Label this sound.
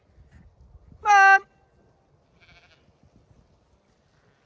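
sheep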